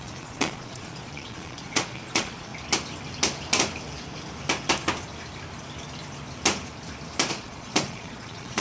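Water dripping: irregular single drops, about two a second, over a steady faint background.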